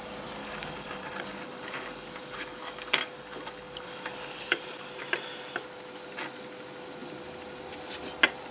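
Small sharp clicks and taps from a bare USB meter circuit board and its metal USB plug being handled and set down on the bench, about half a dozen, the loudest near the end, over a faint steady hum.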